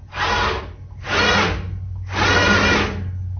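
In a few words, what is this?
servo motor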